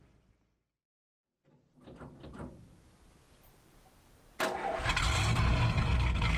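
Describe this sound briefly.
1956 Buick Special's 322 cubic-inch Nailhead V8 running, heard in several separately cut shots.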